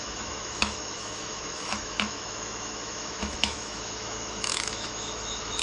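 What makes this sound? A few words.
cricket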